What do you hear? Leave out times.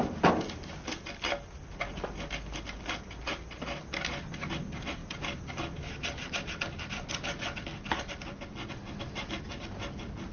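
Coarse 60-grit sandpaper rubbed by hand in a steady run of short scratching strokes on the broken edge of a PVC plastic clock housing, roughening the surface before gluing.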